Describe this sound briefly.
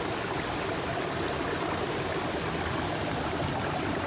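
Shallow creek running over rocks and gravel: a steady, soft rush of flowing water.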